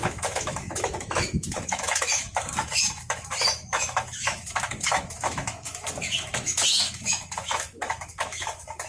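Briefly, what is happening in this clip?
Racing pigeons pecking grain from a feeder trough: a steady run of quick, irregular clicks and taps.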